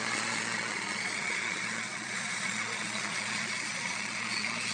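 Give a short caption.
Diesel engines of heavy earthmoving machines, dump trucks and a Komatsu D31P crawler bulldozer, running under load.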